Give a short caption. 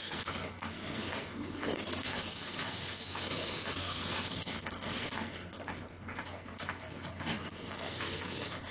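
Battery-operated gold lucky cat (maneki-neko) waving its arm, its small motor and arm mechanism ticking.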